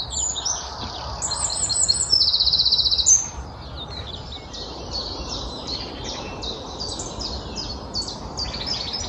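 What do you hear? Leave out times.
Dawn chorus of songbirds: several birds chirping and singing.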